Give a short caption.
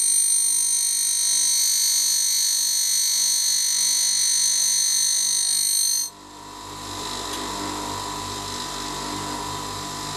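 Bench grinder running with an endmill's cutting edges being ground on its wheel.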